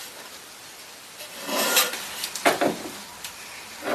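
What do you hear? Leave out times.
Pencil scraping along a metal speed square and a pine board rubbed and shifted on a wooden workbench: a few short scrapes and knocks.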